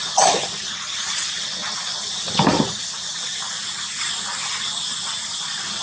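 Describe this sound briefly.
A steady high hiss.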